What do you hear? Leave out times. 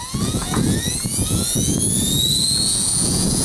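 Align T-Rex 450 electric RC helicopter spooling up and lifting off.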